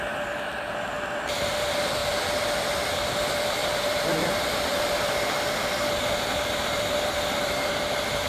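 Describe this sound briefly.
Electric heat gun running steadily: a blast of air noise with a steady whine from its fan motor.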